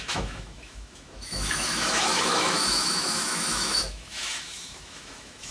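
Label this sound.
water tap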